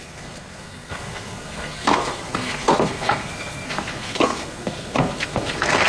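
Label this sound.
tennis match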